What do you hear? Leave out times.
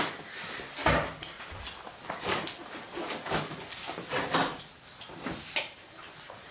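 A latex balloon batted and pushed about by a baby's hands: a dozen or so irregular soft thumps and rubs.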